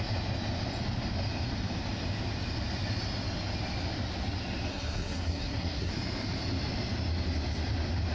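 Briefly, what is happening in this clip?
Double-stack intermodal container cars of a fast BNSF freight train passing, their steel wheels on the rails making a steady, loud rumble.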